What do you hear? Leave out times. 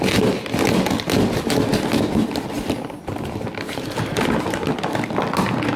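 A plastic postal mailer and the black packing material inside it being pulled and torn open by hand: a run of irregular crinkling and crackling.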